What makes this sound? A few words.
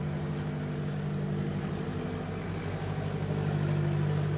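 boat engine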